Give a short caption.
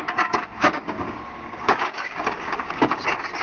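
Household junk and recycling crashing into a Heil 5000 rear-loading garbage truck's hopper as carts are tipped in: a rapid run of sharp cracks, snaps and clatters of breaking items.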